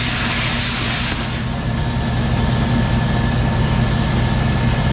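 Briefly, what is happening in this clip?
Oxy-fuel cutting torch cutting and scarfing steel plate on a loader bucket, a loud steady hiss.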